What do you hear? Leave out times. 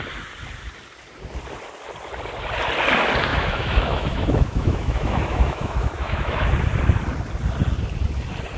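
Small waves washing onto a shingle beach.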